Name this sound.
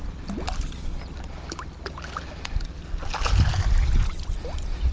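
water splash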